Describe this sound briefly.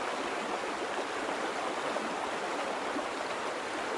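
Small forest river in flood, its fast brown floodwater rushing steadily over its banks.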